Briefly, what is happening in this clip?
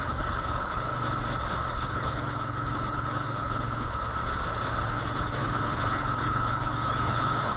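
Motorcycle engine running while riding at road speed, its note shifting a few times with changes of throttle, over a steady rush of wind and road noise.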